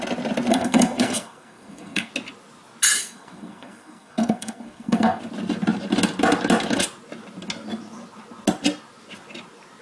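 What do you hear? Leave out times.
Screwdriver and metal parts clicking, clinking and scraping against an Xbox's steel casing as it is taken apart, in irregular bursts with short pauses between.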